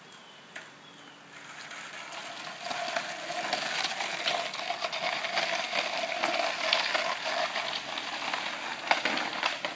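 Skateboard wheels rolling on a concrete sidewalk under a bulldog rider. The sound builds over the first few seconds to a loud, steady rolling rumble with a whirring hum and scattered clicks, and one sharp knock about nine seconds in.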